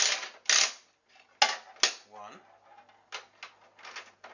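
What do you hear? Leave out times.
Quarters being fed into and turned through the plastic coin mechanism of a Vendstar 3000 triple-head vending machine.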